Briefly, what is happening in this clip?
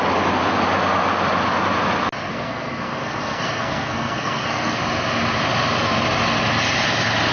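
Scania R-series V8 diesel trucks driving past: a deep, steady engine note swells as the truck approaches, peaks and fades away.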